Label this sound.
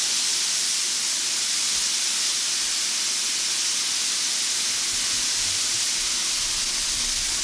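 steam locomotive whistle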